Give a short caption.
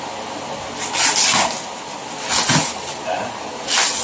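Plastic stretch wrap on a new tire crinkling and tearing in several short bursts as it is pulled off.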